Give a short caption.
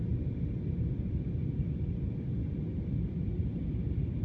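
Steady cabin noise of a jet airliner in flight, heard from a passenger seat: a deep, even rumble of engines and rushing air with a faint high whine running over it.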